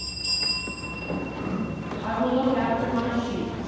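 A small bell struck once, ringing with several high tones that fade away over about two seconds, followed by a voice.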